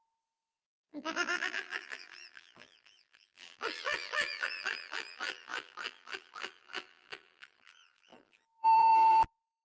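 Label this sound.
test tone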